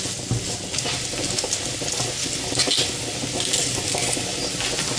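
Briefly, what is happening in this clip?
Minced meat with peas and carrots sizzling in a frying pan, with light scrapes and clicks as it is seasoned and stirred with a spatula.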